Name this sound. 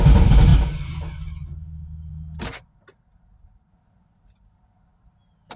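car engine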